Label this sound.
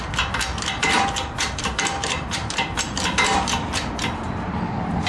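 shop press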